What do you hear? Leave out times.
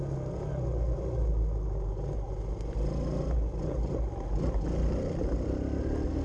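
Kawasaki KLX110 pit bike's four-stroke single-cylinder engine, heard close up from the handlebars while riding, revving up and down in pitch as it is throttled through the gears.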